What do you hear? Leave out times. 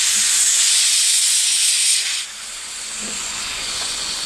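Double Fairlie steam locomotive hissing steadily and loudly as it moves off with its cylinder drain cocks open.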